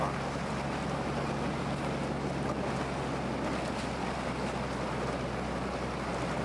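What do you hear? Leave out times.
Small motorboat engine running steadily at low speed, a constant low hum, over a steady rush of wind and water.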